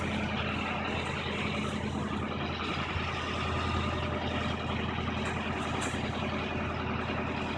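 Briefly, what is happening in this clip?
Diesel engine of a high-reach demolition excavator running steadily under load as it works.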